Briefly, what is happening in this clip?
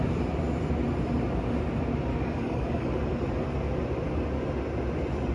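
Seoul Subway Line 3 electric train running, heard from inside the passenger car: a loud, steady rumble of wheels on rails with a faint electric motor whine.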